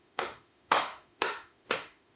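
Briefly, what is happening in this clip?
Hands slapping out a steady walking beat.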